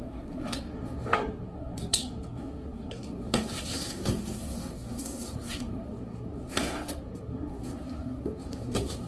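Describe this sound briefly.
A large cardboard shipping box being opened by hand: scattered short scrapes, rustles and knocks of tape, paper and flaps, over a faint steady room hum.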